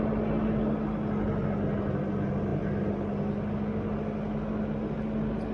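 Toyota Hilux D-4D diesel pickup driving slowly over beach sand: a steady engine hum with tyre and wind noise.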